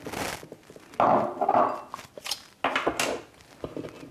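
Peeled garlic cloves and a glass bowl knocking and clattering on a wooden cutting board as the cloves are tipped out and the bowl is put aside, a few separate knocks in all; near the end a kitchen knife starts cutting into a clove on the board.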